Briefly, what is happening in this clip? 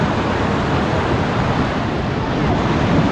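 Whitewater pouring over a river ledge and churning in the hole below: a loud, steady rush.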